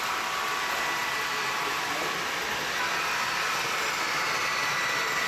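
Model train running on a layout: a steady whir of the locomotive's motor and wheels on the rails.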